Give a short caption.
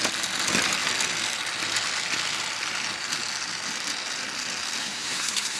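Several battery-powered Trackmaster toy trains running on plastic track: a steady whir of small electric motors and gears, with light clicks of wheels over the track joints.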